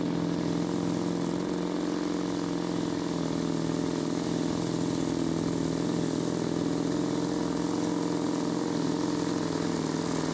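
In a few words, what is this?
tractor engine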